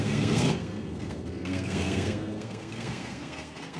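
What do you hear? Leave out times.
1963 Ford Galaxie 500 race cars with 7.0-litre Ford 427 V8s pulling away at low speed, the engines running with repeated throttle blips and several short rising revs.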